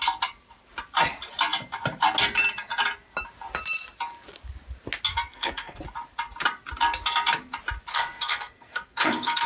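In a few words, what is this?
ratchet wrench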